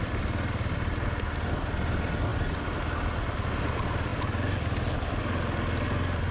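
Motorcycle engine running steadily under way, under an even hiss of wind and rain on the microphone.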